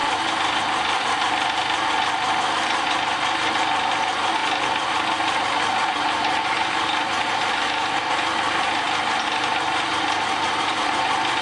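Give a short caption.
Milling machine running steadily.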